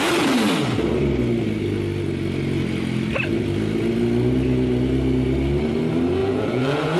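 MV Agusta F4 sportbike's inline-four engine revved by hand on the stand, through an aftermarket twin-muffler exhaust: a sharp blip of revs at the start, steady running in between, and a second burst of revs near the end.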